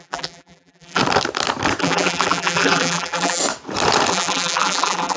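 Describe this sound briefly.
Bag of Takis chips crinkling as it is handled.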